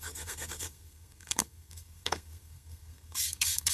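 Felt-tip Sharpie marker scribbling quick strokes on a craft mat, then a few light taps, then short, louder rubbing strokes near the end.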